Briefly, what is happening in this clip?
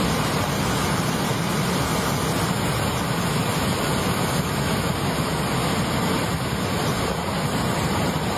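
Fast-flowing rocky stream rushing steadily, a constant even noise of water.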